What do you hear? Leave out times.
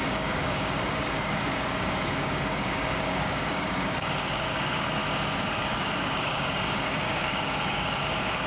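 Diesel engines of fire apparatus running at idle as the trucks move slowly past.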